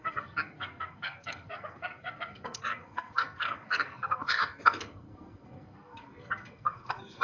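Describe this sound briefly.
Male chukar partridge calling: a long run of rapid, repeated clucking notes that builds and grows louder.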